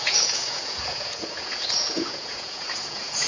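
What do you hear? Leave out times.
Jungle ambience: a steady high-pitched insect drone.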